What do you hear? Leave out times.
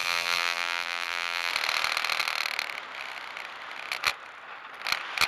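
A model motor glider rolling out on grass after landing, heard from its onboard camera.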